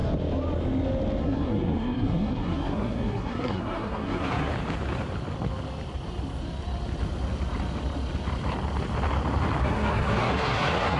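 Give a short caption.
Vehicle driving along a road: a steady low engine and road rumble.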